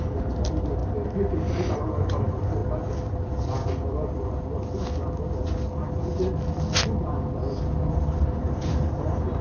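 Steady low hum with a faint constant tone under it, broken by a few sharp clicks. The loudest click comes just after the start and another about six and a half seconds in, as the hand and pen come back down onto the notebook page.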